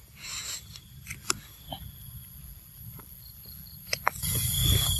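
Forest ambience: a steady high insect drone under a low rumble, with scattered small clicks and snaps. The rumble grows louder about four and a half seconds in.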